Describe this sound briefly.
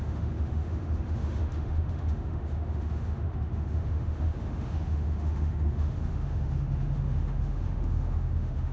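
City bus's diesel engine running as the bus drives along, heard from inside the cabin near the front.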